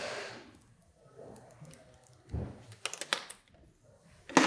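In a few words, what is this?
breathing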